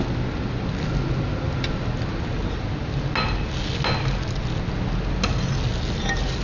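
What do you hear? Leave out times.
Metal spatulas clinking and scraping on a rolled ice cream cold plate, chopping pieces of chocolate bar, with a few sharp strikes.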